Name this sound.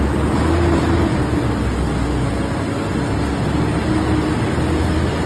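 truck engine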